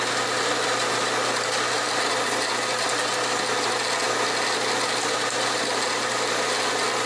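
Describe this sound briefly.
Bridgeport milling machine's spindle running steadily while a drill bit cuts into a steel disc.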